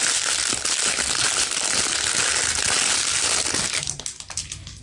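Thin clear plastic bag crinkling as a squishy toy is pulled out of it and the bag is crumpled in the hand; it dies down about four seconds in.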